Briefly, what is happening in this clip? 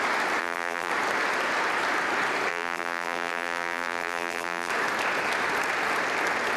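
Church congregation applauding: dense, steady clapping from a large crowd that comes in all at once.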